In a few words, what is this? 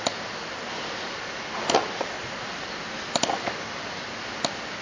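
computer mouse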